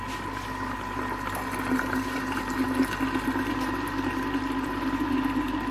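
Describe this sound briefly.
Thermomix mixer motor running steadily at stirring speed 3, churning liquid in its bowl, as a stream of soy milk is poured in through the lid opening.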